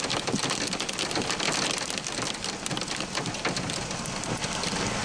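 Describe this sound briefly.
Hail and heavy rain pelting down as a dense, steady hiss and patter.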